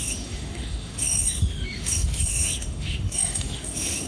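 Daiwa Revros 1003 ultralight spinning reel buzzing in short, high-pitched bursts about once a second while a hooked snakehead is played on light line.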